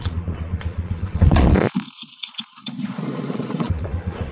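Close-miked eating sounds: chewing and the tearing of chicken with the fingers, with small wet clicks. There is one loud burst about one and a half seconds in.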